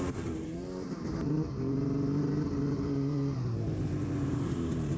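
Arctic Cat Alpha snowmobile's two-stroke engine running under throttle, its pitch wavering up and down.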